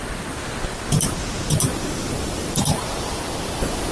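Three faint computer mouse clicks over near silence, about a second, a second and a half, and nearly three seconds in.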